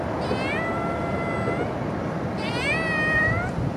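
Tabby cat meowing: two long, drawn-out meows about two seconds apart, each rising in pitch and then held.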